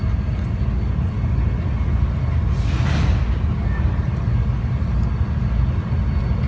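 Freight train of autorack cars rolling past, a steady low rumble of steel wheels on rail, with a brief hiss about two and a half seconds in.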